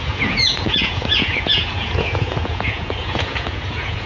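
A small bird chirping: a quick run of short, bending chirps in the first two seconds, then scattered fainter calls, over steady outdoor background noise with a few light knocks.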